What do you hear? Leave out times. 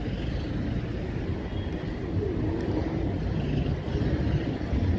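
Busy city street traffic: cars, taxis and buses running past, heard as a steady low rumble of engines and tyres.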